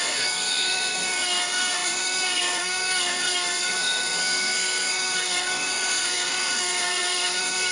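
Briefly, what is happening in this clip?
Small Dremel-type rotary tool running with a thin cutting disc, grinding the edge of a jasper pebble ring to shape.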